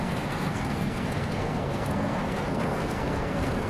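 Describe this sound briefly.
Steady engine and road noise heard from inside a moving bus's cabin.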